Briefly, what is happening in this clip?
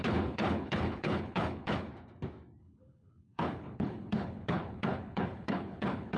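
Claw hammer driving nails into a galvanized corrugated steel roofing sheet.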